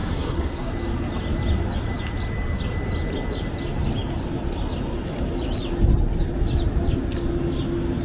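City street ambience: a steady low rumble of traffic with a steady hum, and small birds chirping over and over in the street trees. A thin steady whine stops about halfway through.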